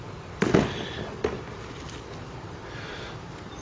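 Two sharp knocks of old metal mower-deck spindle parts being handled in a cardboard box, under a second apart, the first the louder.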